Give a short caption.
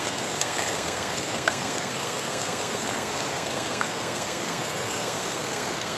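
Steady hiss with scattered crackles and pops from a campfire and the cast iron skillet frying over it, against rushing river rapids.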